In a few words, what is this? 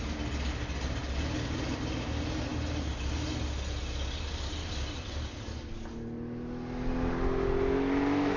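car engine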